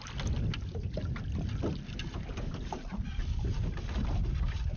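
Wind buffeting a GoPro's microphone in a steady low rumble, with scattered knocks and clatters as a landing net holding a channel catfish is hauled out of the water into the boat.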